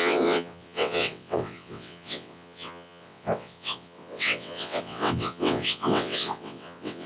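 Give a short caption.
A person eating rice mixed with dal by hand from a steel plate: wet mixing sounds, chewing and mouth smacks as irregular clicks, with a few longer stretches of denser noise.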